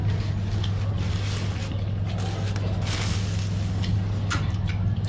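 Eating rice and curry by hand from a metal plate: soft squishing of the food being scooped and wet chewing, over a steady low hum, with a couple of sharp clicks or lip smacks near the end.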